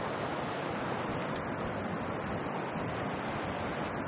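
A pickup truck's engine hum and water splashing as it wades through a river, cutting off abruptly under half a second in. The steady rush of a shallow rocky stream with small rapids follows.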